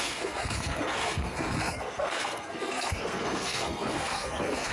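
Wind gusting against the microphone in low rumbles over the wash of small waves at the shoreline.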